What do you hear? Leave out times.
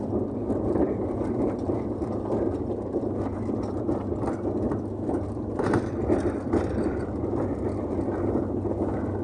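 Cab noise inside a Volkswagen Kombi motorhome driving up a dirt road: steady engine and tyre noise over gravel, with many small knocks and rattles.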